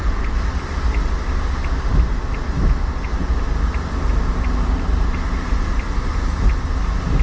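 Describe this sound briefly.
Car driving on wet city streets, heard from inside: a steady low road and tyre rumble with some wind noise.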